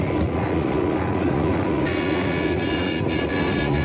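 Truck engines running, with a horn sounding a steady chord from about two seconds in.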